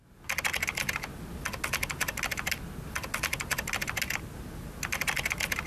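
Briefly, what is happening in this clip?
Typing on a computer keyboard: five short runs of rapid keystrokes separated by brief pauses.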